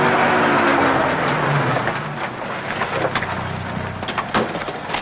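Citroën Traction Avant car driving up and stopping, its engine noise loud at first and fading over about two seconds. Then come a few sharp clicks and knocks as its doors are opened.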